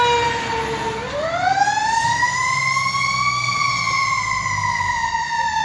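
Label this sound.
siren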